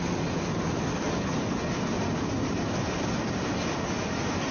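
Train cars rolling past at close range: a steady, loud rumble and rattle of wheels on the rails.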